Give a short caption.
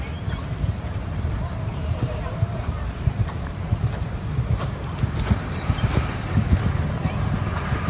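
Hoofbeats of a horse cantering on soft sand arena footing: a steady run of low thuds.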